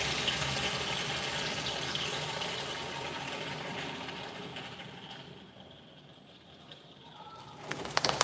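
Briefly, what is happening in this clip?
Water running and splashing in a wash tub during a border collie's bath.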